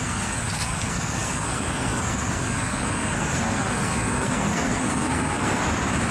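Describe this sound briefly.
Background road traffic.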